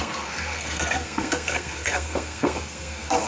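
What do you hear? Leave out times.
Potato vadas deep-frying in oil in a steel kadai: a faint sizzle with scattered sharp clicks as a perforated steel ladle stirs and turns them.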